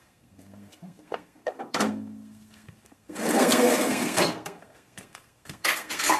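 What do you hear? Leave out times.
Steel tool holders and end mills clinking and scraping as a hand rummages through a metal tool-cabinet drawer.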